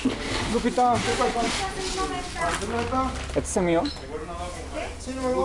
Av La Merced, La Merced, León, Gto., Mexico - Previniéndome con alimento para pájaros al principio de la cuarentena COVID-19.
Preventing myself with bird food at the beginning of the COVID-19 quarantine.
It seems that several people were doing their shopping so that they no longer had to leave during the quarantine.
This is in Comercializadora Los Laureles SAN JOAQUIN Cereales, Granos Y Especias.
I made this recording on March 21st, 2020, at 12:27 p.m.
I used a Tascam DR-05X with its built-in microphones and a Tascam WS-11 windshield.
Original Recording:
Type: Stereo
Parece que varias personas estaban haciendo sus compras para ya no tener que salir durante la cuarentena.
Esto es en Comercializadora Los Laureles SAN JOAQUÍN Cereales, Granos Y Especias.
Esta grabación la hice el 21 de marzo 2020 a las 12:27 horas.
Guanajuato, México, 21 March 2020